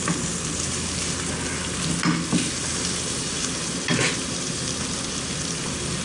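Shrimp sizzling steadily in a hot skillet while a wooden spoon stirs them, with a few sharp knocks of the spoon against the pan, the loudest about two seconds in and again about four seconds in.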